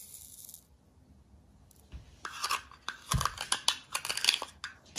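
Salt being spooned and then tipped from a small plastic dish into a hollowed-out raw potato in a plastic tub: a brief hiss at the start, then a run of sharp clicks and crackles from the second second on, with one louder knock a little past the middle.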